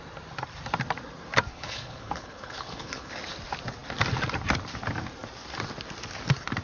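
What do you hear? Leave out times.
Footsteps crunching through dry leaf litter and brush, with stems and twigs crackling.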